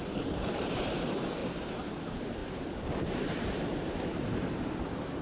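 Sea waves washing and breaking against a rocky shore, with wind buffeting the microphone.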